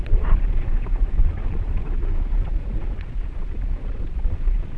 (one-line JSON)
{"title": "Kranenburgweg, Den Haag - hydrophone rec in the shore - wind moving the reeds", "date": "2009-05-10 18:42:00", "description": "Mic/Recorder: Aquarian H2A / Fostex FR-2LE", "latitude": "52.09", "longitude": "4.27", "altitude": "6", "timezone": "Europe/Berlin"}